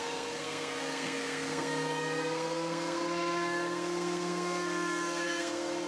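Benchtop thickness planer running with its dust collection, not yet cutting: a steady motor hum and whine whose pitch shifts slightly about two and a half seconds in.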